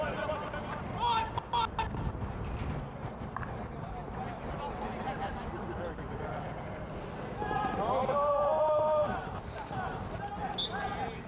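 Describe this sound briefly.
Field hockey players shouting calls to each other across the pitch in bursts.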